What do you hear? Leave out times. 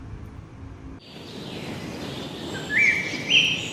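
A string of separate animal calls, one clip after another.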